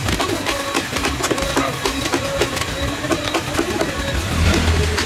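A short-handled axe blade chopping into a hardwood block, a quick, even run of sharp woody strikes at about four a second.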